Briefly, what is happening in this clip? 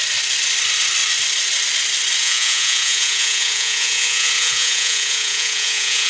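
MG995 servo modified for continuous rotation running under strain as it drives a quarter-inch threaded rod to raise the 3D-printed landing gear. The rod has jammed, and the strain is forcing the frame halves apart and ripping out the threaded inserts: the sound of the frame breaking.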